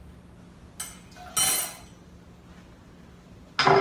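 Glassware knocking on a kitchen countertop: a click about a second in, a short clattering scrape soon after, and a sharp knock with a brief ring near the end as a glass tequila bottle is set down.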